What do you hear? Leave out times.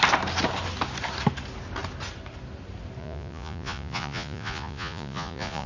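Small scissors snipping through stiff colour paper, with the sheet rustling as it is turned and handled; short, irregular snips throughout, over a steady low hum.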